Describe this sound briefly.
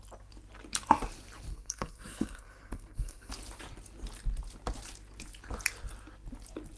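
Two people chewing and smacking while eating rice and deep-fried goat meat by hand, with many short, irregular mouth and finger clicks.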